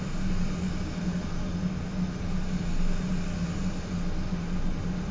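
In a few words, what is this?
spray gun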